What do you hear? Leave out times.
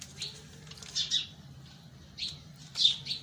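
Small plastic seed packet rustling in short shakes, often in quick pairs, as maize seed is shaken out of it by hand.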